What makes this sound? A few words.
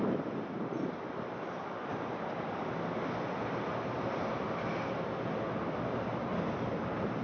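freight train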